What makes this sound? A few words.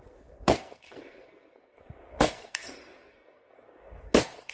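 gunshot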